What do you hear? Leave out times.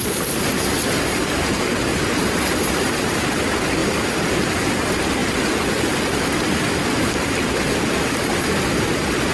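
Shallow creek rushing over rocks in a steady rush of water.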